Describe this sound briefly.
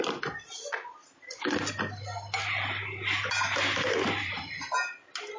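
Scattered metallic clinks and knocks of steel kitchen utensils.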